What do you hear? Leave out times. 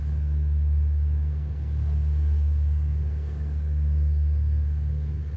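Boat engine running with a steady low drone.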